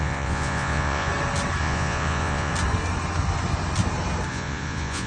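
A crane's engine running steadily with a deep, even rumble while it lowers a heavy load, with a few faint ticks over it.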